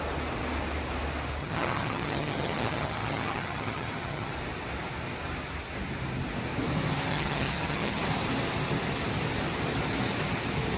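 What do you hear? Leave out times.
WashTec SoftCare Bravo rollover car wash running through its programme: a steady rushing of spray and machinery with a low motor hum underneath.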